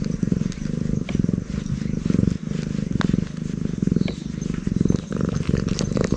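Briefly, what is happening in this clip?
Black cat purring loudly and continuously while being stroked on the cheek and chin, a low rumble in steady pulses.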